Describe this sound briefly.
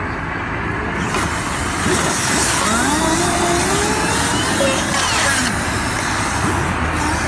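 Compressed-air dryer-vent cleaning tool, a high-velocity reverse-spinning ball on an air hose, running inside a dryer vent duct to blow lint out: a steady rush of air.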